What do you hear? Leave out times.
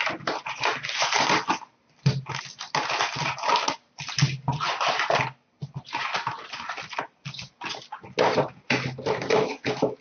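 Clear plastic shrink wrap and foil card packs crinkling and tearing as a sealed hockey card box is unwrapped and its packs taken out, in irregular crackly bursts.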